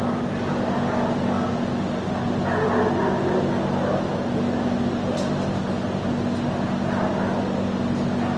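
Dog shelter background: a steady low machine hum under muffled barking from other dogs, with a single click about five seconds in.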